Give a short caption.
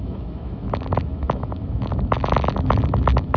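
Wind and movement rumbling on the microphone.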